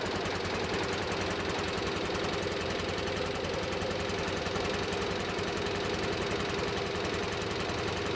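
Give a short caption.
Single-cylinder hot-bulb two-stroke tractor engine running with a steady, rapid knocking beat.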